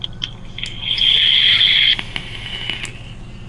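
A draw on a vape: the e-cigarette's atomizer coil firing, a crackling hiss of e-liquid sizzling on the coil as air is pulled through. It builds about a second in, is loudest for about a second, then fades out, with a few faint clicks.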